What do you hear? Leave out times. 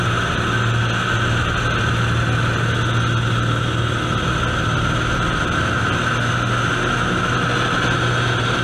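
Zlin 50 aerobatic plane's piston engine and propeller running, heard from inside the cockpit with airflow noise, through a stall turn.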